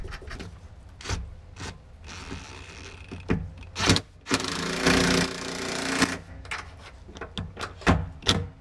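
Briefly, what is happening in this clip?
Ratchet wrench tightening a nut onto a bolt through a steel trailer cross member: irregular clicks and knocks.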